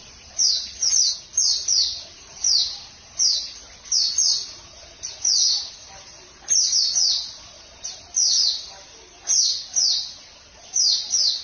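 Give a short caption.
Female white-eye (pleci) calling.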